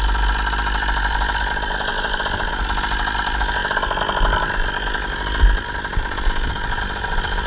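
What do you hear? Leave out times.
A small engine hums steadily with a low rumble.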